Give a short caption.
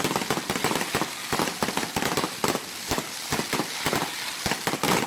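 Fireworks display: a rapid, irregular barrage of bangs and crackling pops from bursting aerial shells and crackle stars.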